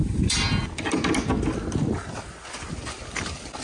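Cows' hooves clopping on a muddy concrete yard as the cattle walk past. A sharp clatter comes about half a second in, with a couple more knocks around a second.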